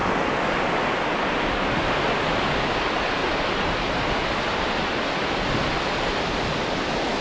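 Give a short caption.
Ocean surf breaking on a sandy beach, a steady wash of waves with no single break standing out.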